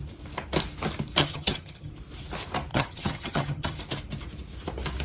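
Tarot cards being handled by hand: an irregular run of light taps and clicks of cards and fingertips on the table.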